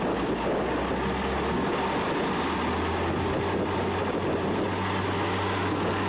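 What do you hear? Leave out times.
Heavy vehicle engine running loud.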